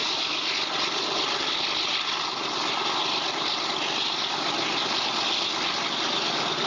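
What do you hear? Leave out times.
A train running at speed heard from an open coach window: steady wind and wheel noise.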